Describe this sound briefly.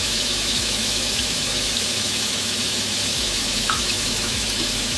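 Pork chops sizzling steadily in hot oil in a frying pan.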